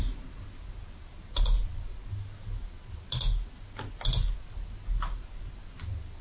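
A few separate sharp clicks of computer mouse and keys at a desk, several seconds apart, the loudest about one and a half seconds in, over a faint low hum.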